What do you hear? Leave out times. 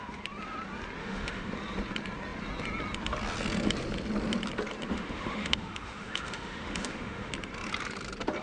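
Bosch Performance Line CX mid-drive motor of an e-mountain bike whining under load on a climb, its pitch wavering up and down as it works. Under it runs the rumble of the bike on the dirt trail, with several sharp knocks.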